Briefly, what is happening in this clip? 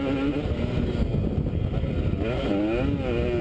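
Dirt bike engine revving hard and easing off again and again as it is ridden around a motocross track, the pitch climbing and dropping with each throttle change and gear shift. Heard from the rider's helmet.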